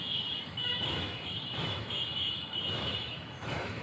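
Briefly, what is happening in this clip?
Passenger train coaches rolling over a steel truss railway bridge.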